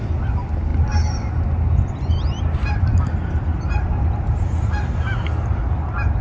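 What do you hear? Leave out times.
Geese honking repeatedly, short scattered calls over a steady low rumble.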